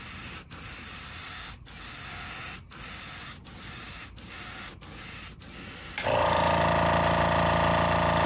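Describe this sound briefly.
Airbrush spraying paint at 10 to 12 psi as a soft hiss, cut into short strokes by several brief pauses of the trigger.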